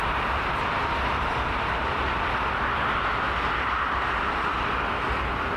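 Jet airliner engines running at taxi power, a steady rushing noise, with wind rumbling on the microphone.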